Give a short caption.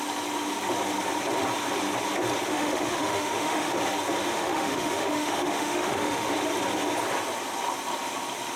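Bosch Maxx 6 (WAE24063GB) front-loading washing machine mid-wash: water rushing and sloshing in the drum.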